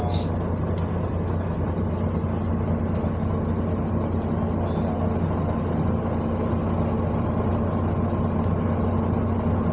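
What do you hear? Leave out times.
Bus engine running steadily, heard from inside the passenger saloon.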